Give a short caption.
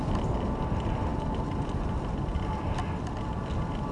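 Bicycle riding along a paved trail: a steady low rumble of tyres on asphalt and wind on the camera's microphone, with scattered clicks and rattles from the bike.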